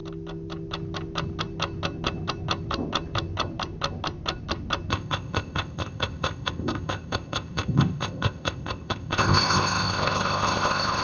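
Clock ticking steadily about four times a second, growing louder. Near the end it is cut into by a loud, continuous ringing bell like an alarm clock.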